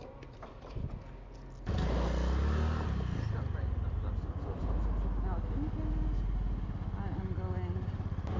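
Small motor scooter's engine running as the scooter is ridden off, with wind buffeting the camera microphone. The loud rumble starts abruptly about two seconds in, after a quieter stretch with a few clicks.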